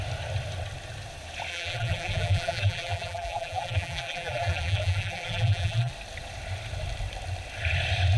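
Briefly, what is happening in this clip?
Shallow sea water heard underwater.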